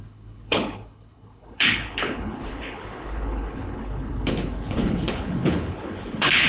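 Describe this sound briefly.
Sharp clicks of snooker balls as a shot is played: the cue tip strikes the cue ball and the cue ball hits a red, which is potted.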